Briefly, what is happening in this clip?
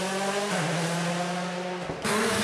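Rally cars passing at full speed, one after another: engines revving hard, the pitch climbing through each gear and dropping at every shift.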